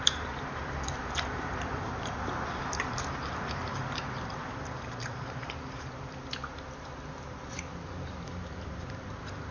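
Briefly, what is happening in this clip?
A person chewing forkfuls of loaded carne asada fries close to a clip-on microphone, with a few sharp clicks scattered through.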